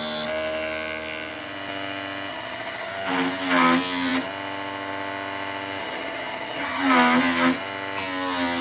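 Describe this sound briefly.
Small motor of a tiny hobby mini lathe running steadily while a turning tool cuts a turndown into a spinning cherry dowel.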